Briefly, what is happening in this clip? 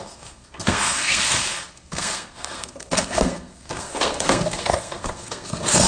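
Cardboard shipping box being opened by hand: packing tape torn off, the flaps pulled open and the cardboard rustling and scraping, with several sharp knocks as the box is handled.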